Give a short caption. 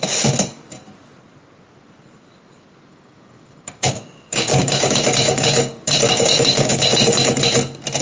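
Typewriter keys struck in quick runs as lines of text are typed.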